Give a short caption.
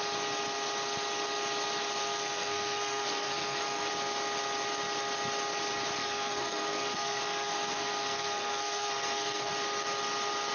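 Simoniz 1800 PSI electric pressure washer running steadily: a constant whine from its motor and pump under the hiss of the water jet spraying onto concrete and stripping the dirt.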